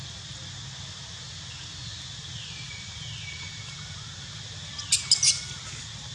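A quick run of three sharp, high squeaks about five seconds in, over a steady low rumble and a faint high drone.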